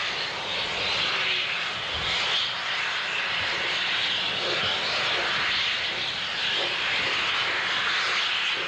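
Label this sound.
steam locomotive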